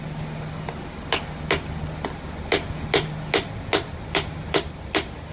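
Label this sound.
tapping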